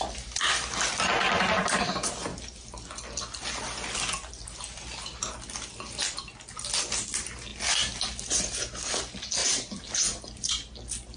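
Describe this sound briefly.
Close-miked mouth sounds of eating seafood boil.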